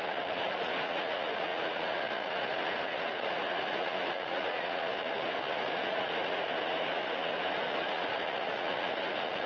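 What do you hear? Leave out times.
Loud, steady drone of a skydiving jump plane's engine and propeller heard from inside the cabin.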